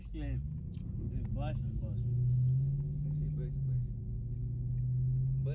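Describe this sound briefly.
Car engine and road drone heard inside the cabin while driving.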